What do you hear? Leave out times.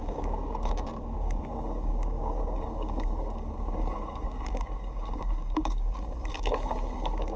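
Bicycle rolling over sidewalk and street pavement: a steady rumble from the tyres with frequent rattles and clicks over bumps.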